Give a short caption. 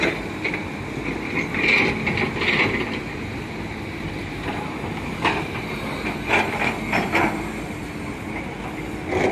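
Several hydraulic excavators at work: engines running steadily under irregular metallic clanks and squeals from buckets, booms and steel tracks, with louder clanks several times.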